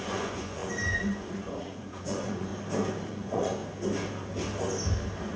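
Soundtrack of a projected film heard over hall speakers: a low steady hum with irregular knocks and clicks scattered through it.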